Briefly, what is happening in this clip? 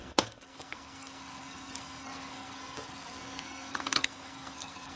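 Steel barn-door hardware being handled and fitted to a wooden cabinet door.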